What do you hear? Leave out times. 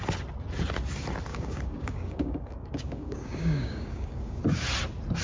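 A soft felt-edged squeegee rubbing and scraping across an air-release vinyl wrap sheet as it is pressed down onto the hood, in long sweeping strokes.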